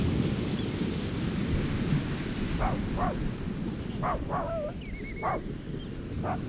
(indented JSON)
{
  "title": "Amble By the Sea, UK - Almost high tide ...",
  "date": "2016-11-16 15:30:00",
  "description": "Amble ... tide coming in ... early on a lady berates her dog for rolling on a dead seal ... waves hitting banks of sea weed ... bird calls from rock pipit ... black-headed gull ... starling ... redshank ... turnstone ... lavalier mics clipped to T bar on mini tripod ...",
  "latitude": "55.33",
  "longitude": "-1.56",
  "altitude": "1",
  "timezone": "Europe/London"
}